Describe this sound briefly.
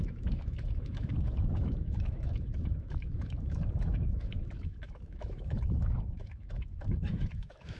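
Golden retriever drinking water poured out for it: irregular lapping and splashing.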